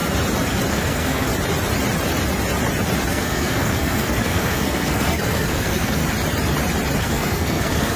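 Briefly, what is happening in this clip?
Loud, steady noise of a severe hailstorm: strong wind driving hail and heavy rain.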